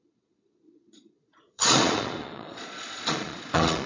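Steel loading gate of a vertical hydraulic cardboard baler slamming shut about two seconds in, with a metallic clatter that rings away, then two more sharp metal bangs near the end.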